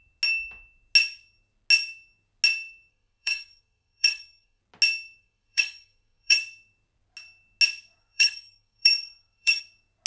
Sound effects > Other
Glass applause 30
glass, applause, wine-glass, single, FR-AV2, individual, clinging, XY, cling, indoor, stemware, NT5, Tascam, Rode, solo-crowd, person